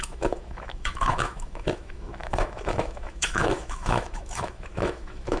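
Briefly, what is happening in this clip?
Close-miked eating of chewy jjolmyeon noodles: wet chewing and mouth clicks throughout.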